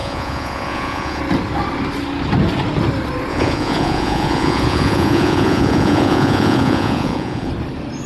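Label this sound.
garbage truck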